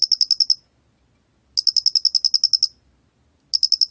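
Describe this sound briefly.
Male Loxoblemmus doenitzi (모대가리귀뚜라미) cricket singing, recorded at 29 °C.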